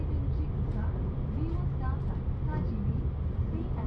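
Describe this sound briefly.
Running noise of a moving electric passenger train heard from inside the car: a steady rumble of wheels on rail, with a steady hum underneath.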